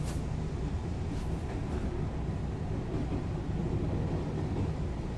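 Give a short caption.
JR West 221 series electric train running along the track, a continuous rumble of wheels and running gear.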